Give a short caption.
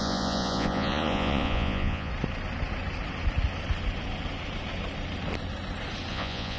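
Diesel engines of a CAT E110B excavator and dump trucks running.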